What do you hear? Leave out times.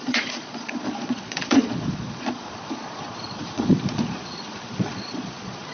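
Insects trilling steadily in a high, even tone, with a faint chirp repeating at a regular beat. A bee buzzes past now and then.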